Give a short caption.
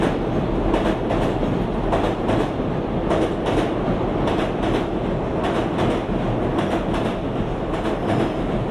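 A JR Freight EH500 electric locomotive passes, hauling a long container freight train.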